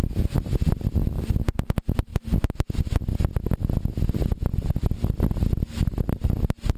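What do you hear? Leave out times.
Piper Archer's engine at full takeoff power during the takeoff roll.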